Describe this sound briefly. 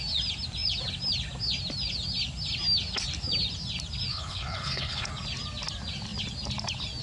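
Chickens in a yard.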